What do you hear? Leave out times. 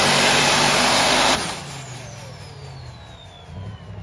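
Diesel pickup truck engine running at full throttle under heavy load while pulling a weight sled.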